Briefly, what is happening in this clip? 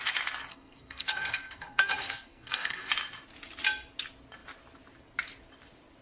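Whole almonds and fingers clinking on a small ceramic plate and a glazed ceramic tajine dish as the almonds are picked up and set down one by one: an irregular string of short, slightly ringing clicks.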